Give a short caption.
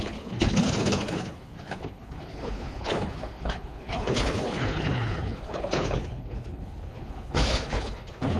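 Scrap steel appliances being thrown off a truck bed onto a scrap pile: irregular metal bangs and clangs, with sheet metal scraping and ringing between them.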